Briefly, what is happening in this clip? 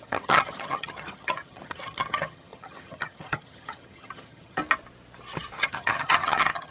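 Irregular knocks and clatters of cut bamboo poles being handled and laid across a wooden frame, with bursts of quick clacking a few times.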